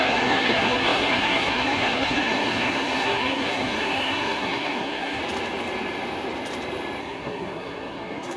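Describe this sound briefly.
Double-deck InterCity passenger train rolling past on the rails.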